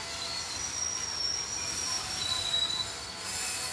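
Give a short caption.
Freight train's steel wheels squealing against the rails as the cars grind around a sharp curve: several thin, high-pitched squeals that wander in pitch and overlap, over the steady rumble of the passing train.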